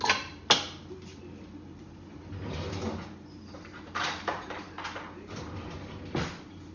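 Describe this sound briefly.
Kitchen handling noises.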